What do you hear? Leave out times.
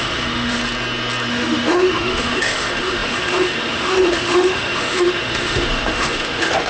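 Kuvings commercial masticating slow juicer running steadily, its motor giving a constant hum while the slowly turning auger crushes carrots, kale and apple.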